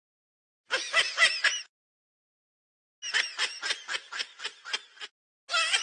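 Young kitten giving quick strings of short, high-pitched squeaky mews in three bursts, with pauses between. Near the end a steady low hum comes in.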